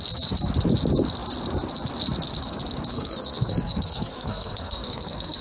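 Wind rumbling on the microphone, with a steady high-pitched ringing tone over it from about a third of half a second in.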